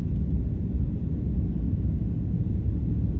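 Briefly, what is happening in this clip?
Steady low rumble of jet engines and rushing air inside the cabin of an Airbus A330-300 during the climb after takeoff.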